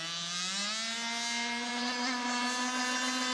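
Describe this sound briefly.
Radio-controlled shallow-vee boat powered by a stock Zenoah 260 two-stroke petrol engine, running flat out with a steady high-pitched buzz.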